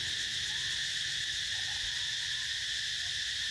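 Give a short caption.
Steady, high-pitched insect chorus, an unbroken drone of cicadas or crickets, with a few faint short calls underneath.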